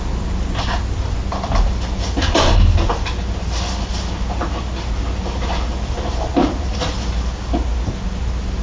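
Low steady room hum broken by one sharp knock about two seconds in, a smaller knock later, and a few faint ticks.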